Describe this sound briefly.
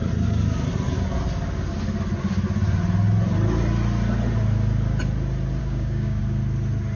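Engine of a passing motor vehicle.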